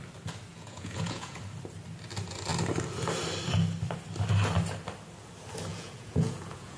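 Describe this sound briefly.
Power cords and plastic plugs being handled on a workbench: scattered clicks, knocks and rustling.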